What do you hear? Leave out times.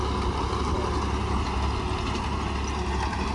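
Engine of harvest machinery running steadily at a constant speed, with a strong low hum.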